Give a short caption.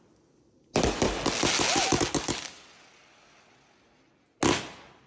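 Consumer aerial fireworks going off.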